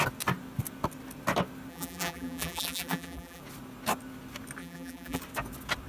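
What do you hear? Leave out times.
Irregular small clicks, taps and light metallic rattles of hands handling wires and small parts inside the open plastic shell of a Crybaby wah pedal, some in quick clusters, over a faint steady hum.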